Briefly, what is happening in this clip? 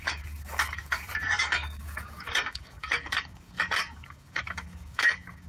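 Steel on steel: an AR-500 steel bullet shield clinking and tapping against a steel target stand as its tabs are seated into the stand's slots. A string of short, sharp metal clinks.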